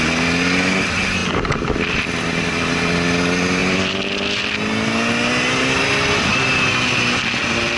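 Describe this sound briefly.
Honda CBR1000RR Fireblade inline-four motorcycle engine heard under heavy wind noise rushing past the microphone at speed.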